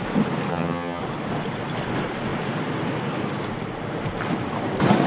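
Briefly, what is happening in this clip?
Wind buffeting the microphone over choppy sea water rushing and splashing around racing sailing yachts, a steady noisy rush.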